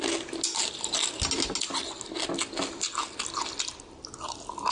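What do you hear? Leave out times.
A person biting into and chewing crispy fried chicken skin close to the mouth, with many irregular crunches throughout.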